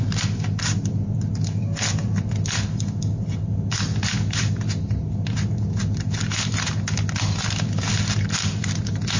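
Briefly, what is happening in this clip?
Plastic 3x3 stickerless Rubik's cube being turned by hand.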